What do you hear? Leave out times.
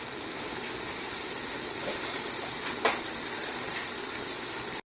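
Pot of scotch bonnet peppers simmering in oil and vinegar: a steady sizzling hiss.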